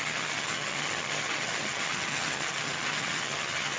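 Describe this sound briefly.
Waterfall: water falling and crashing into its pool, a steady, loud rushing.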